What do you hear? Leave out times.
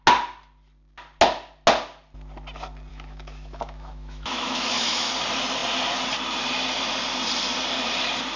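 Five sharp taps in quick succession.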